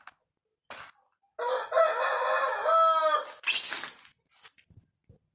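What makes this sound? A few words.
rooster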